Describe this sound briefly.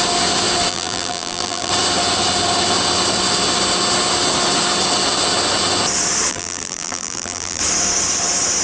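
Summer cicadas drone in a dense, steady, high-pitched hiss.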